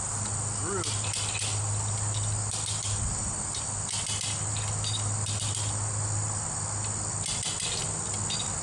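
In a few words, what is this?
hand winch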